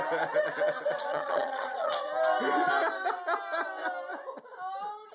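A woman laughing and clapping her hands in a run of quick claps, with a cheer of "yeah!" about halfway through.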